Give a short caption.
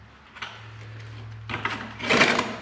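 Bricklaying with mortar: a trowel scraping wet mortar in a plastic bucket and bricks being pushed and slid into the mortar bed.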